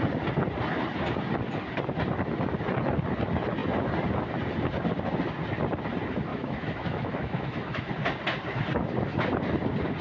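A passenger train passing close on the next track: an Indian Railways WAP-7 electric locomotive and then its coaches going by in a steady loud rumble of wheels on rail, with clickety-clack over the rail joints growing sharper in the second half. Heard from the open doorway of another moving train, so the rush of its own running and wind is mixed in.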